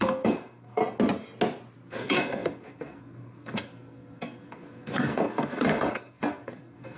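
Hard parts from a Starlink kit being handled and set down on a hard surface: a string of knocks, clinks and rattles in two bursts, the second about five seconds in.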